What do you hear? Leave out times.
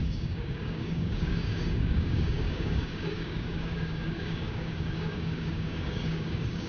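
A freight train's covered hopper cars rolling steadily past, their wheels rumbling and clacking on the rails. Short higher squeals come now and then.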